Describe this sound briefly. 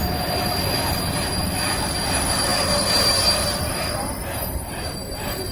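Passenger coaches of a slow-moving train rolling past, their steel wheels squealing against the rails in steady high tones over the rumble of the running gear.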